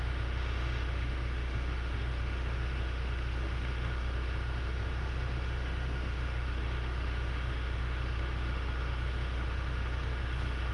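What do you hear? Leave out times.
TYM 574 tractor's diesel engine running steadily while the tractor moves a truss on its front-loader pallet forks.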